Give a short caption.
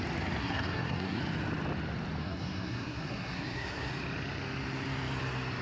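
Cruiser motorcycles passing one after another, their engines running steadily.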